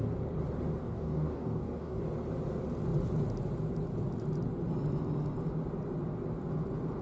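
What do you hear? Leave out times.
A car's engine and road noise heard from inside the cabin while driving.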